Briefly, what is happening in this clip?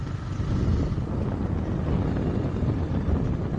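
Muddy floodwater rushing and churning across a field, a steady rushing hiss.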